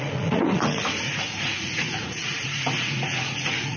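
Sauce bubbling and sizzling in a wok over a gas burner while a metal ladle stirs through it. A few sharp taps in the first second come from a can of pepper being shaken in.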